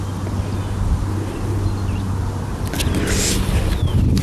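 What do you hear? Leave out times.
Camera handling noise: low rumbling bumps and a few sharp clicks as the camera is moved and turned, over a steady low hum.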